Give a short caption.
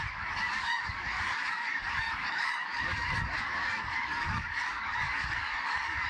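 A huge flock of snow geese calling all at once as they circle and land: a dense, unbroken din of high honking and yelping, with no let-up.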